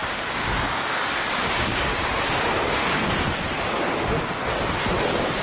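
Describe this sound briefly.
Whitewater rapids rushing and splashing around a kayak's bow as it runs a steep drop, with the water buffeting the microphone.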